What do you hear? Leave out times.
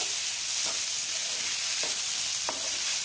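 Onions, green chillies and freshly added chopped tomato sizzling in oil in a nonstick frying pan, with a steady hiss. A spatula scrapes and taps against the pan in short irregular strokes as the mixture is stirred.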